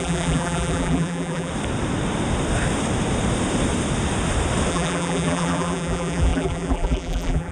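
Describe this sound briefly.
Class IV whitewater rapid rushing and splashing around a kayak, heard from on the boat.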